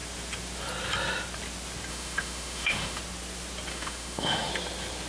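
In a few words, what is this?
wire connectors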